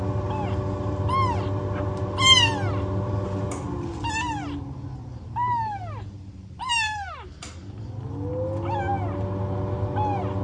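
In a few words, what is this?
kitten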